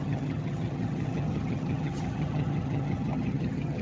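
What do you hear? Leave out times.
Fishing boat's engine running steadily at low revs, a constant hum.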